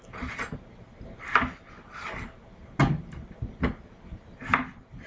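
Kitchen knife cutting red potatoes on a wooden cutting board, the blade knocking on the board about eight times at an uneven pace.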